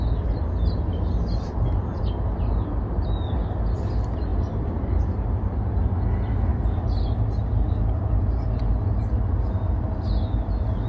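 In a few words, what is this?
bird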